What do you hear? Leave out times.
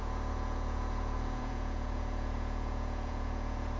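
Electric power-tool motor running steadily at the workbench.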